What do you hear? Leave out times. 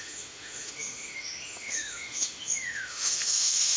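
Birds calling: a steady run of short, high chirps.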